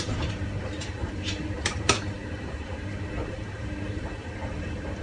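A spoon clicking against a plastic jug as coconut milk is spooned into a cooking pot: a few light clicks, two of them about two seconds in, over a steady low hum.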